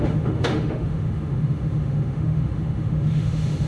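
A sharp tap of a wooden meter stick against a whiteboard about half a second in, then a dry-erase marker scratching along the board near the end, over a steady low room hum.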